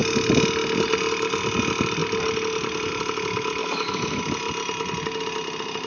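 Small engine of a child's mini dirt bike running at low speed, gradually getting quieter as the bike moves away.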